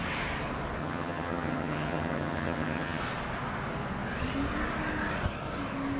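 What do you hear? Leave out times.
Car engines revving, their pitch rising and falling again and again, over a steady rush of traffic noise.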